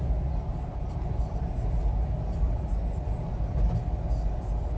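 Road noise inside a moving car's cabin: a steady low rumble from the tyres and engine.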